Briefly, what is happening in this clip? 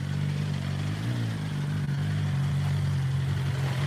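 BMW S1000RR inline-four engine idling steadily.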